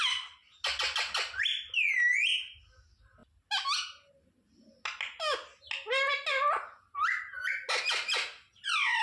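Ring-necked parakeet calling in bursts of short, raspy, chattering notes that slide in pitch, with a longer whistled glide between about one and a half and two and a half seconds in and brief pauses around three and a half and four and a half seconds in.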